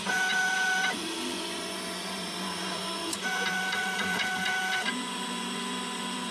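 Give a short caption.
Stepper motors of a home-built Prusa i3 3D printer whining through a series of short moves during G29 auto bed leveling, the pitch changing with each move, over a steady hum.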